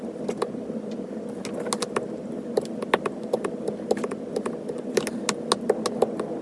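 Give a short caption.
Stylus tip tapping and clicking irregularly on a tablet's glass screen, many quick taps, over a steady low hum.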